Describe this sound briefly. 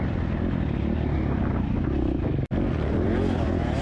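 Off-road motorcycle engine revving up and down over and over as the bike is ridden hard, under a steady rush of wind and terrain noise.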